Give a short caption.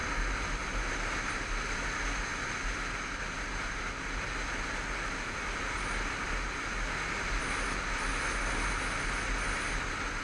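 Honda motorcycle cruising at steady road speed: a constant rush of wind over the microphone with the engine running underneath, no gear changes or revving.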